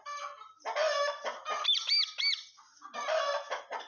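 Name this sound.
parakeet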